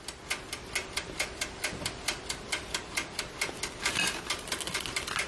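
Wind-up dial timer of a Dash Mini Toaster Oven ticking evenly, about six ticks a second, counting down the bake time. A single louder knock comes about four seconds in.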